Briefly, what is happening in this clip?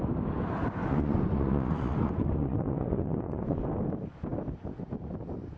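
Wind buffeting the camera microphone, a loud, gusting low rumble.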